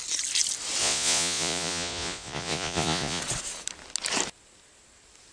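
Crunching and scraping in wet snow and slush: a slotted ice skimmer clearing slush from an ice-fishing hole, and boots crunching through snow. Many short irregular strokes, cut off suddenly near the end.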